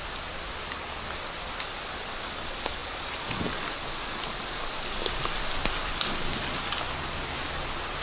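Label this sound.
leaves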